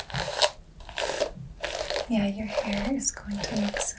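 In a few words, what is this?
hairbrush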